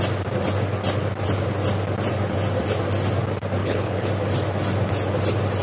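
Soft 6B graphite pencil scratching on drawing paper in quick, short strokes, about three a second, as it draws tufts of grass.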